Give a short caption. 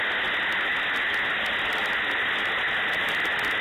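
O.S. 49-PI Wankel rotary engine of an RC model plane running steadily. It is picked up by a camera mounted on the plane right beside it, so it comes through as a loud, even, harsh noise.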